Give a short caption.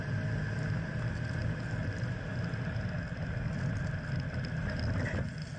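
Driving noise of a Jeep Wrangler JKU Rubicon on pavement, picked up under the front axle.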